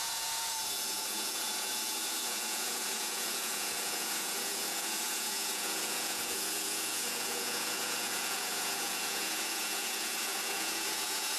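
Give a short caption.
Homemade table saw, a circular saw mounted beneath the table, running with a steady whine as its blade resaws a thick piece of spruce.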